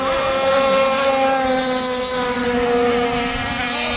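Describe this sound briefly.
Radio-controlled model speedboat running flat out across the water, a high-pitched engine whine that rises and falls slightly in pitch as the boat turns and passes.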